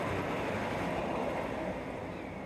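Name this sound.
train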